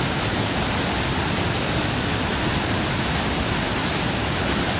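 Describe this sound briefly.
A waterfall and its rapids pouring over rock ledges: a steady, even rush of water.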